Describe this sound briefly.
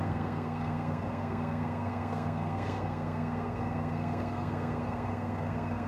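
A steady low hum over faint background noise, with a few faint short high chirps now and then.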